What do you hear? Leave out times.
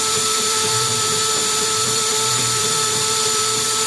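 Small tabletop CNC mill's spindle running with a steady high-pitched whine as its pointed engraving bit mills copper away around the traces of a printed circuit board.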